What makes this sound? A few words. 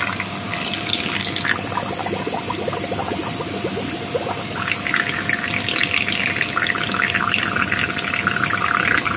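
fish splashing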